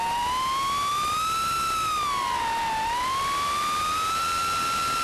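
FPV quadcopter's brushless motors whining in flight, the pitch rising and falling smoothly with the throttle and holding high near the end.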